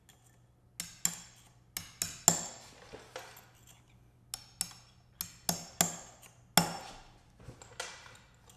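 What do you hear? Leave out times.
A tight circlip being worked onto the splined shaft of a Porsche 996 manual transmission gear stack with circlip pliers: a dozen or so sharp metallic clicks and clinks with a bright ring, spread irregularly, as the steel clip and pliers snap and scrape on the shaft.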